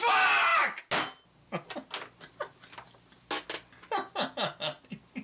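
A man laughing: a loud, drawn-out vocal outburst of about a second near the start, then a run of short bursts of laughter that trail off about half a second before the end.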